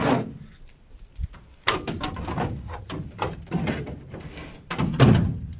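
A large homemade cover being lifted and set down on a pedal boat, knocking and scraping against the hull in a string of thuds; the loudest knocks come right at the start and about five seconds in.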